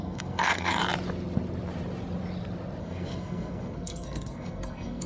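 Small metal motorcycle guardian bell hanging under the frame, flicked by hand and ringing with a high, thin tinkle several times as it swings, starting about three and a half seconds in. A short rustling scrape about half a second in is the loudest sound.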